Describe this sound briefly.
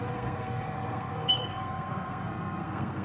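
CNC lathe spindle turning a cast-iron turbocharger turbine housing while the tool cuts its outlet.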